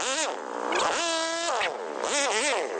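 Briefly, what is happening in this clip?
ATV engine revved hard again and again, its pitch swinging up and down quickly as the quad works to back out of deep snow.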